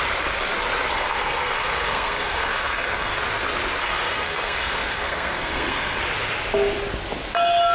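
About a cup of water poured into a hot pan of curd-and-masala gravy, a steady hiss that fades out about six seconds in. Then a metal utensil clinks twice, the second clink ringing on.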